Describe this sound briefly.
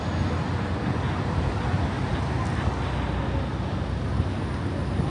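City street traffic: a steady rumble and hiss of cars on the road beside the footpath, with a brief low thump in the first moment.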